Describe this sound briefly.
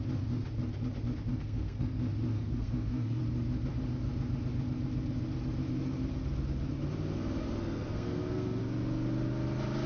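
Small-block V8 engine of a dirt-track modified race car, heard from inside the cockpit.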